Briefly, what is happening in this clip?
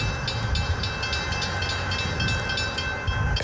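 NJ Transit train running through the station.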